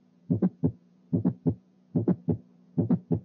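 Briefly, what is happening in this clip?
Recorded heart sounds: in each beat the first heart sound, a mid-systolic click.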